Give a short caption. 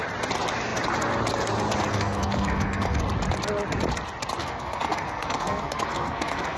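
Hoofbeats of an Arabian horse being ridden at speed on sand, a steady run of regular strikes. Wind rushes on the microphone under them.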